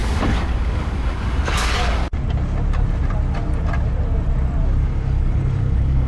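Construction-site ambience: a steady low rumble, with a short hissing whoosh about one and a half seconds in. The sound cuts off abruptly and resumes with faint ticks and knocks.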